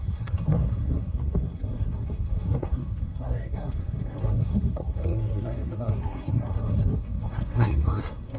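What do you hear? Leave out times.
Wind buffeting the microphone out on open water, a steady low rumble, with voices talking now and then.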